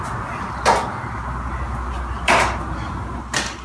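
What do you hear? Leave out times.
A few sharp clacks over a steady hiss.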